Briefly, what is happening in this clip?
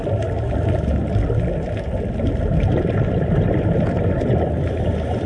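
Muffled underwater water noise, a low rumble with gurgling that swells and fades unevenly, picked up by a camera filming underwater.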